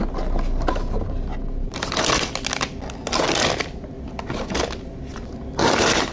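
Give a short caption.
Toy packaging being opened by hand: clear plastic bags of building-block pieces crinkling and tearing.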